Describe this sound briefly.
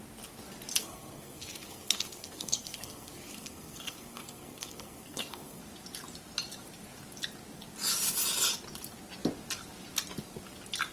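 Close-up eating sounds: chewing food, with frequent sharp clicks of forks and a serving utensil against ceramic bowls and a metal tray.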